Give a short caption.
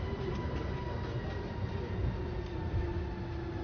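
Osaka Monorail 2000-series train running, its Hitachi IGBT inverter and traction motors whining in several tones that fall steadily in pitch as the train slows. Under the whine is a low steady rumble of the rubber tyres on the guideway beam, with a few light knocks.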